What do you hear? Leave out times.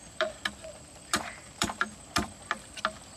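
Steady chopping.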